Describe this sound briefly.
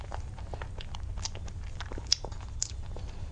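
Close-miked eating of a soft cream mousse cake: irregular small mouth clicks and chewing sounds, with a metal spoon against its plastic box, over a steady low hum.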